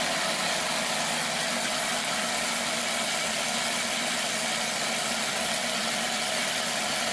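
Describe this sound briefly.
Model seven-cylinder radial four-stroke glow engine running with its propeller spinning.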